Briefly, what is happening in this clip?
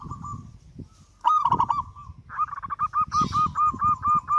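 Zebra dove (perkutut) singing.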